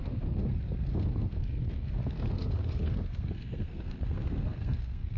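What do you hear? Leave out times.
Heavy wind rumble on the microphone, with frequent short clicks and rattles scattered through it.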